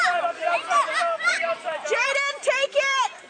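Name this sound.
crowd voices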